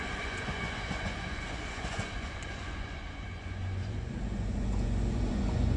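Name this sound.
train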